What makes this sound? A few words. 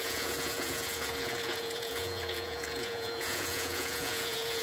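vacuum cleaner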